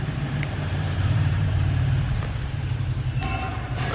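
Steady low background hum with no distinct event, and a brief faint pitched sound near the end.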